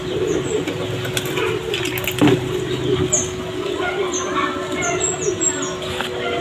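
Handling noise from a laminated-iron transformer being turned over in the hands, with one sharp knock about two seconds in. Small birds chirp in the background.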